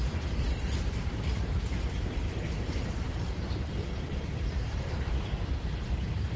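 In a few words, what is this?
freight train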